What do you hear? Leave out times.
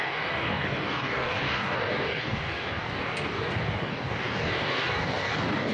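Boeing 767 freighter's two jet engines at takeoff power during the takeoff roll.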